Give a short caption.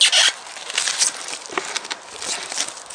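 Clear plastic shrink wrap being torn and pulled off a board game box, crinkling and crackling.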